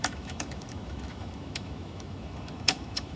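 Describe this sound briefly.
Irregular light clicks, about six, of a cable connector being fitted to the receiver end of a Geonics EM-31 MK2 conductivity meter's boom.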